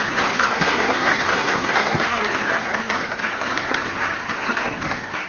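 Audience applauding: many hands clapping steadily, stopping abruptly near the end.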